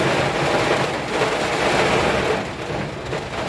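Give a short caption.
Heavy rain drumming on a car's windshield and roof, heard from inside the car, a dense hiss that swells and eases in waves.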